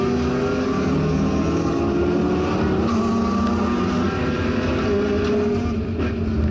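Subaru STI race car's flat-four engine heard from inside the cabin, running under hard acceleration and rising in pitch as the car gathers speed. It eases off about six seconds in as the driver lifts for the corner.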